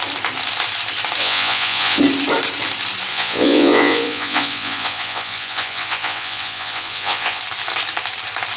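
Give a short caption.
Soyabean pulao sizzling steadily in a pan, with a spoon scraping and stirring through the rice now and then.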